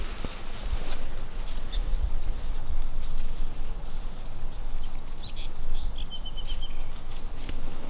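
Small songbirds chirping in short, high, irregular notes, with a brief rapid trill about six seconds in, over a steady low rumble.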